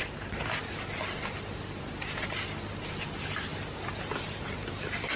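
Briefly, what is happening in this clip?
Cardboard parcel and small paperboard product boxes being handled and opened by hand: irregular rustles, scrapes and light taps.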